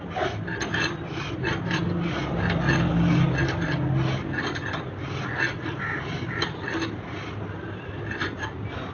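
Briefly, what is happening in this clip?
Hand-turned boring tool cutting the new bush in the steering spindle bore of a Mahindra 575 DI tractor's front axle: irregular rasping metal scrapes and clicks as the handle is worked round.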